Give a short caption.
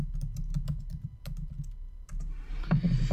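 Typing on a computer keyboard: a quick run of keystrokes entering a search word.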